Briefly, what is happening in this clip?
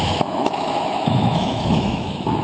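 Racquetball rally: the rubber ball cracks off racquets and the court walls again and again, echoing in the enclosed court.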